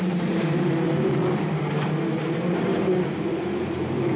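Several stock car engines racing round the oval, a loud steady blend of engine notes with some revving. The sound dips out for a moment at the very start.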